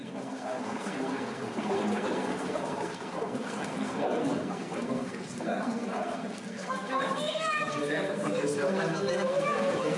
lyon - biennale d'art contemporain, redlake
13 September 2011, 17:27